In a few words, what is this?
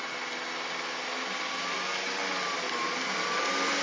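car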